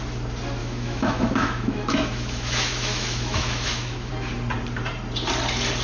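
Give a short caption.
Dishes being washed by hand in a kitchen sink: tap water running and splashing.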